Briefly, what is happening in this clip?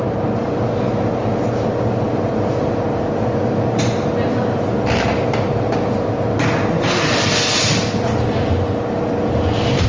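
Café counter work sounds over a steady machine hum.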